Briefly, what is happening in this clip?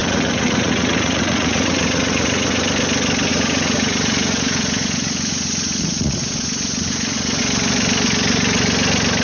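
Kubota B8200 compact tractor's diesel engine idling steadily.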